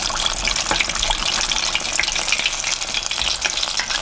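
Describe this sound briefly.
Breaded chicken wing deep-frying in hot oil: a steady, dense crackling sizzle with many tiny pops.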